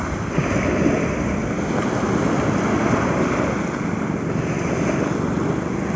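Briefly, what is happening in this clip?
Small waves breaking and washing up on a sandy beach.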